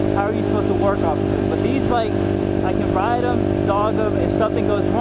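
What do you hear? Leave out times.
Chinese dirt bike's engine running steadily under way as it is ridden along a road.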